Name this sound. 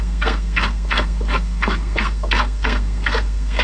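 microscope camera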